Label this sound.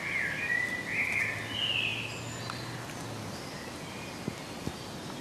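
bird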